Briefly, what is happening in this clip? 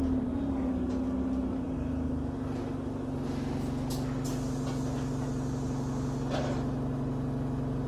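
Cabin sound of an Alexander Dennis Enviro200 Dart single-deck bus under way.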